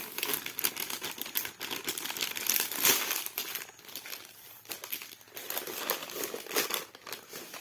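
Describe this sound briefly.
Clear plastic wrapping crinkling and rustling as it is handled on a stainless-steel flexible exhaust pipe. The crackling comes and goes.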